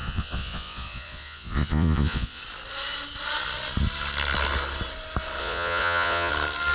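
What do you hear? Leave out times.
Radio-controlled 3D helicopter lifting off and flying.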